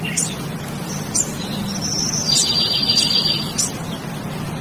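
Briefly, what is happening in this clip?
Birds chirping over a steady low hum: short high calls and clicks, with a buzzy trill now and then.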